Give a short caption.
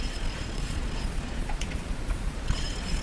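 Wind rumbling on the microphone over steady water noise from a moving fishing boat.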